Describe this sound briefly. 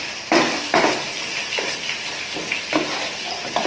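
Wooden spatula stirring a thick, sizzling masala in a nonstick pot: a steady frying sizzle with irregular scrapes and knocks of the spatula against the pot.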